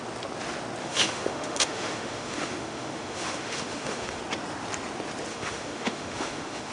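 Footsteps on grass, a few soft crunches and clicks at irregular intervals over a faint steady hiss.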